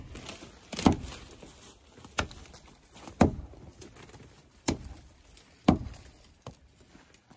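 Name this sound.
axe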